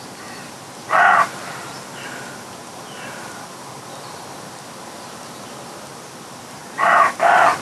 Donzenac, Corrèze, France - brame de chevreuil
Un jeune chevreuil, par son brame matinal, cherche à attirer dans le pré 4 chèvres qui hésitent à quitter le couvert.